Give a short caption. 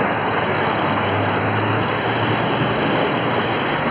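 Steady rain falling, an even hiss that holds at the same level throughout.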